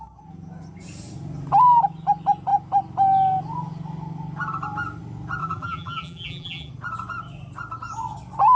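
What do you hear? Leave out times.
Zebra dove calling.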